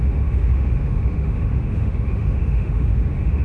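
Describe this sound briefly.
Car driving on a highway, heard from inside the cabin: a steady low rumble of tyre and engine noise.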